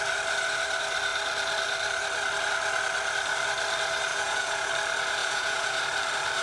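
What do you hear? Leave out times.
Milling machine cutter machining the aluminium main bearing bosses of a Porsche 911 engine case, a steady whine of several tones as it tapers them for a boat-tail modification.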